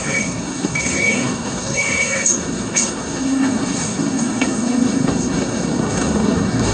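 Bus door warning beeps about once a second, followed by two sharp clunks near two and a half seconds in as the doors shut, over the steady hum of the bus's diesel engine.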